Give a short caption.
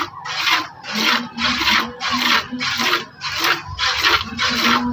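A cow being hand-milked into a steel bucket.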